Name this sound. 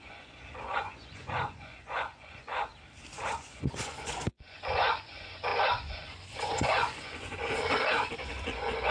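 dog barking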